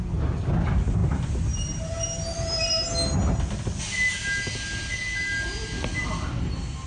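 Jōmō Electric Railway 700 series electric train braking to a stop, heard from inside the car: a low motor tone falls at the start, with rumble, clunks and thin squeals from the wheels and brakes. About three and a half seconds in, as it comes to a standstill, a steady air hiss sets in with short high tones, and there is a single click near the end.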